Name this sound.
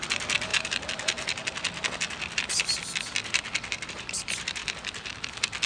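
food container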